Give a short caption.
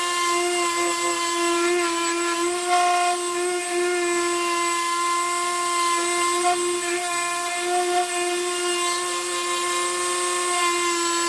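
Parkside PAEXS 20-Li A1 cordless 20 V random orbital sander running steadily with a hum, sanding old paint off a wooden beam.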